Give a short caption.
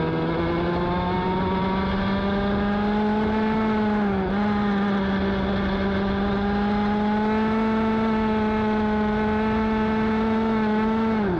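Racing kart's single-cylinder engine at race pace.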